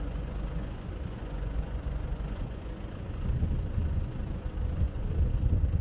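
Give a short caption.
Nissan Cabstar truck's diesel engine idling steadily.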